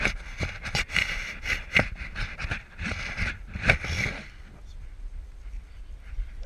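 Golden retriever panting in quick, rough breaths, about three a second, heard right up close, with a steady low rumble of wind and camera movement underneath. The panting stops about four seconds in.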